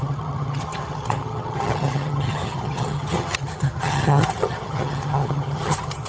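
A baby's small plastic rattle shaken in irregular bursts of rattling clicks, the busiest in the second half. About four seconds in, the infant gives a short grunt, the loudest sound.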